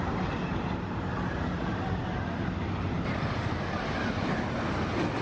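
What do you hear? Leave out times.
Great Coasters International wooden roller coaster train running over its wooden track, a loud, continuous sound.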